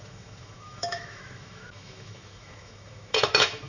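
A steel ladle clinks once against a clay pot about a second in. Near the end a glass pot lid clatters down onto the pot with several quick clinks, the loudest sound.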